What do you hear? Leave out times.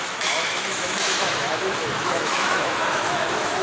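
Ice hockey play: skates scraping on the ice, knocks of sticks, puck and boards, and players' voices calling out.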